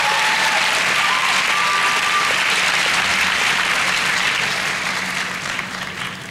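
Audience applauding, steady at first and dying away over the last few seconds.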